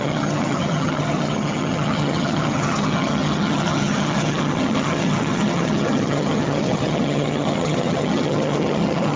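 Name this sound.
stream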